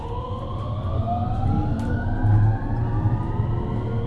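Mitsubishi IGBT VVVF inverter and traction motors of a JR West 223 series 2000 electric train accelerating, heard from inside the car: several whining tones climb steadily in pitch over a low rumble of the running train.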